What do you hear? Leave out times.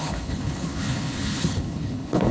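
Glass oil-dispenser bottles being handled and set down on a table: a few sharp knocks and clinks.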